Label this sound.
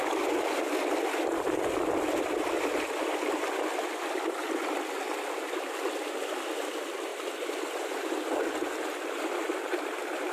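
river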